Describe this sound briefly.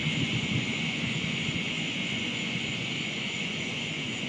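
Steady outdoor chorus of insects, a continuous high buzzing that does not change, over a low background rumble.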